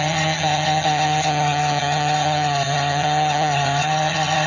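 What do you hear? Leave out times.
Chainsaw running steadily while cutting into a limb of a felled tree.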